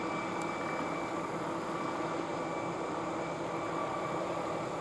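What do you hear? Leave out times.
McDonnell Douglas MD 520N NOTAR helicopter in flight: a steady turbine whine over the hum of its main rotor, holding level throughout.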